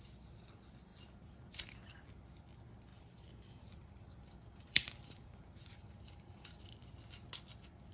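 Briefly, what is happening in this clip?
Small plastic Transformers ambulance toy being folded from robot to car by hand: irregular sharp clicks and snaps of its joints and panels.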